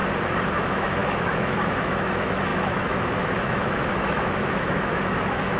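Heavy diesel engine running steadily at idle, with a constant low hum and no change in revs.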